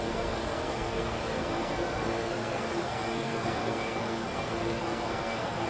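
Steady mechanical hum and rushing noise of an airport cargo area's machinery, with a low droning tone that wavers in and out.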